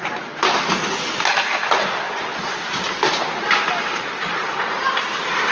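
Ice hockey play on an indoor rink: several sharp clacks of sticks and puck on the ice, the loudest about half a second in, over a steady hiss of skates and background voices.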